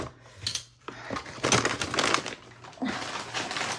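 Paper grab bag rustling and crinkling as it is handled and an item is put back into it, in a few loud spells, with a short sharp click about half a second in.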